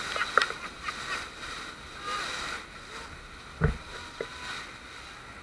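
Sea water splashing and rushing along an inflatable banana boat under tow, with a few sharp knocks in the first second and a heavy thump about four seconds in.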